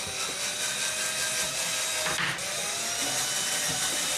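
Cordless drill running steadily as it bores into a hard plastic part, with one sharp crack about halfway through.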